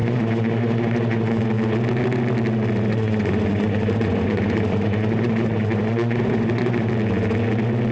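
Hexacopter's six brushless motors (750Kv Turnigy NTM) spinning 10-inch APC propellers in flight, a loud, steady, layered drone whose pitch wavers slightly as the throttle changes.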